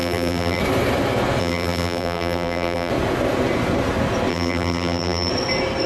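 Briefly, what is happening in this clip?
Metra bi-level commuter train rolling past at close range.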